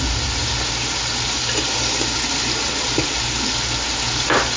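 Diced chicken breast sizzling steadily in hot oil in a skillet, with a few faint clicks and one sharper tap about four and a half seconds in.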